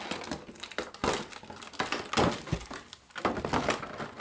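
Clear plastic blister-pack tray being handled, crinkling and crackling in several irregular bursts.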